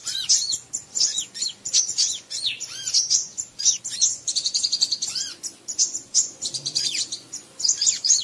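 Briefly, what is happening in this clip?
Purple-throated sunbirds (Leptocoma sperata) calling: a dense, unbroken stream of rapid, high, thin chirps and twitters, several calls overlapping. These are female alarm calls, the cry of a threatened hen, layered together as a lure to draw in wild sunbirds.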